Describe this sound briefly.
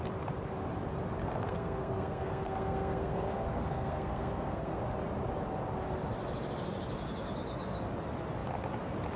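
Outdoor background noise: a steady low rumble.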